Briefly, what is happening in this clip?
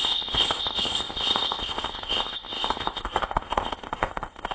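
A horse's hooves beating fast on a dirt road, a ridden horse moving off and getting fainter.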